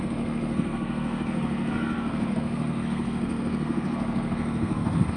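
Open-air ambience: a steady low hum under an even background noise, with a few faint short high chirps near the end.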